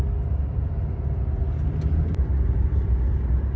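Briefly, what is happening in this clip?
Car horn honking in three short toots over traffic rumble.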